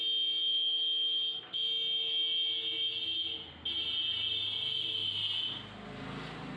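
A loud, steady horn tone sounds three times, each blast about two seconds long with only brief gaps between them, followed by a quieter low rumble near the end.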